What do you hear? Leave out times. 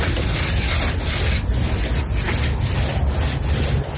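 Paint roller on an extension pole rolling stain across wooden porch deck boards: rubbing strokes.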